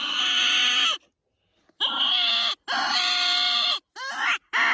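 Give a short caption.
Predator call being blown to draw wolves in: a long run of short, raspy, high-pitched cries, broken by two short pauses.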